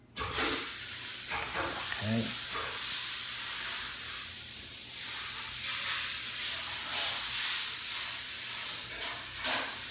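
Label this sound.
hiss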